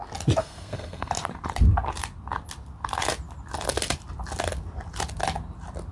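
Alaskan Malamute chewing a chicken foot treat: an irregular run of crisp crunches as the bone is bitten through, with a dull bump about one and a half seconds in.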